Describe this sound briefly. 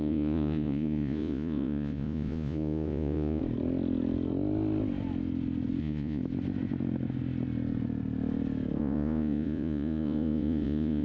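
Dirt bike engines revving up and down with the throttle over rough ground.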